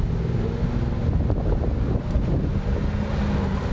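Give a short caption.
Land Rover Discovery 1's 3.9-litre petrol V8 running under steady throttle as it crawls through a muddy water-filled ditch, with heavy wind buffeting the microphone over it.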